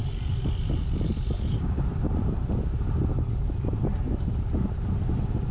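Wind buffeting the microphone and tyre and road rumble from a road bicycle rolling along a paved path, with many small knocks from bumps in the surface. A higher hissing buzz runs along with it and stops about one and a half seconds in.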